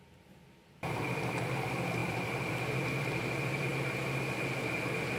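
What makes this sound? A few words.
blender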